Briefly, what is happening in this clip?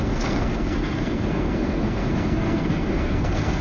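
Cabin noise of a Boeing 767-200 as it touches down and rolls out on the runway: a steady, loud jet roar.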